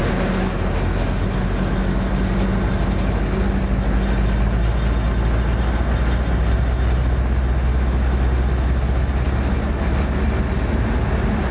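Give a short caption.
Class 47 diesel locomotive's Sulzer twelve-cylinder engine running steadily under power, heard from inside the cab, with wheel and rail noise.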